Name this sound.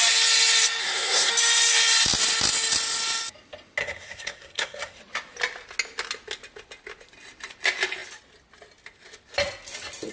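rotary tool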